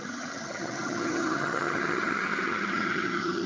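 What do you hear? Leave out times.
A vehicle passing on the street.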